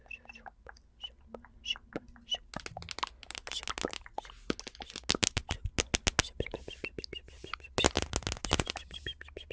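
Close-miked ASMR dry mouth sounds: sharp clicks and pops of lips and tongue, sparse at first, then coming in quick dense runs from about three seconds in, loudest near the end.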